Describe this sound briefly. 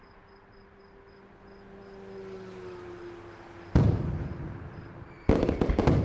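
A firework going off: one sharp bang.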